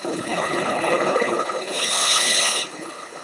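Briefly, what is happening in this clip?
Scuba diver breathing through a regulator underwater.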